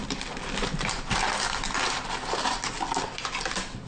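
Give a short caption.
Hands opening a cardboard trading-card box and handling the plastic-wrapped card packs inside: a steady run of crinkling, rustling and small clicks and taps.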